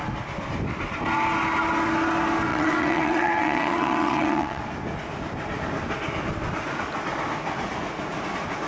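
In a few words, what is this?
steam locomotive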